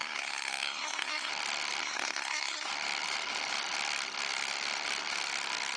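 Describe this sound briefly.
Motorcycle engines running continuously.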